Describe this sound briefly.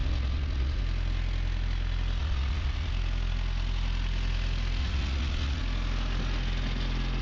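Case SR130 skid steer's 49 hp diesel engine idling steadily.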